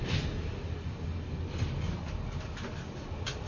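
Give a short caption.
Train running, heard from inside the carriage.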